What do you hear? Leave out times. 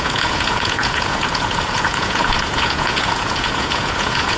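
Steady underwater crackling of dense, fine clicks, recorded through a GoPro camera's waterproof housing resting on a kelp-covered seabed.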